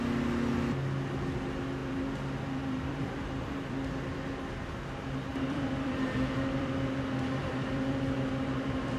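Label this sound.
ship machinery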